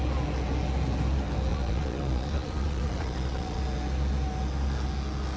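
Electric pet clippers running steadily as they shave a dog's matted coat, over a steady low rumble.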